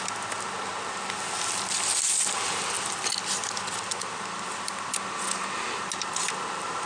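Steel Conibear 330 body-grip beaver trap being handled as it is set: a brief rustle about one and a half seconds in, then a scattering of small sharp metallic clicks and taps from the trap's springs and catch.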